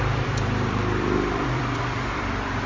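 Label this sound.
machinery hum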